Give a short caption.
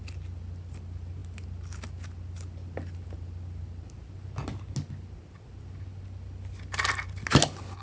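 Slime being handled and stretched by hand, with squeeze bottles and plastic containers used over it.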